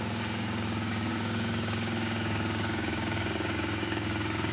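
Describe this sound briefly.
2002 Kawasaki KL250 Super Sherpa's air-cooled single-cylinder engine idling steadily just after a cold start, with the choke on.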